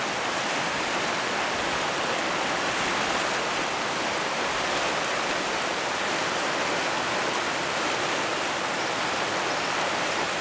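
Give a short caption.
River rapids: white water running fast over rocks, a steady, unbroken rush that neither rises nor falls.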